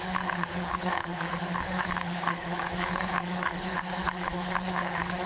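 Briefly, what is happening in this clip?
DJI Flamewheel F550 hexacopter's electric motors and propellers buzzing steadily.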